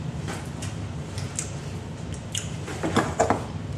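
A few light knocks and clicks of things being handled and moved, the loudest cluster about three seconds in, over a low steady hum.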